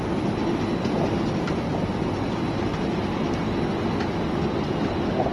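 Steady low rumbling of a moving escalator, with no clear rhythm or strokes.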